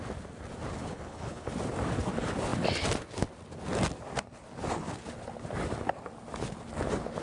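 Climbing cord and gear handled by hand: rustling with scattered short clicks.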